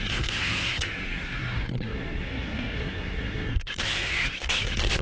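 Loud, uneven wind noise from the rushing air of a skydiving freefall hitting the camera microphone. It breaks for an instant near four seconds in.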